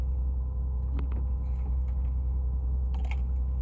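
Fishing boat's engine running steadily, a deep low rumble with a faint steady hum above it. A few short sharp clicks come about a second in and again near the end.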